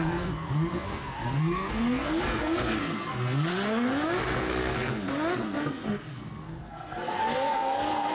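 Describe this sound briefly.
1.5JZ inline-six in a Nissan S14, heard from inside the car while drifting.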